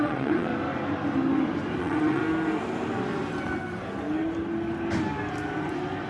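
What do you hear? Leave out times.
A pen of young black cattle calling, many overlapping moos and bellows rising and falling over one another without a break, with a few short knocks among them.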